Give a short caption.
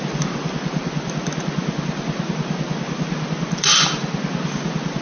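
Tin snips cutting the corners off a small metal convertible-top boot clip.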